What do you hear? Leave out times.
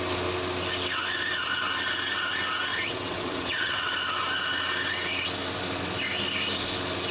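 Mini lathe starting up and running at a steady speed with a constant high motor whine, while a grooving tool cuts a thread undercut in brass bar stock.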